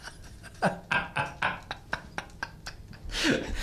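Two men laughing quietly, a few short breathy bursts in the first two seconds and a breath near the end.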